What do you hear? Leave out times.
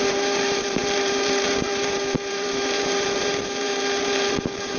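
Stick-welding arc from two electrodes held in one holder at about 300 amps.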